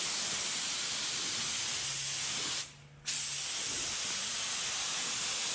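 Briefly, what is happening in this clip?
Compressed-air paint spray gun laying down clear coat, set at about 24 PSI: a steady hiss of air and atomised clear.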